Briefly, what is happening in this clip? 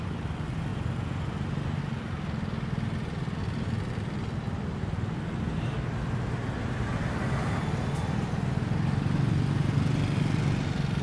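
Street traffic: cars and motorbikes driving past.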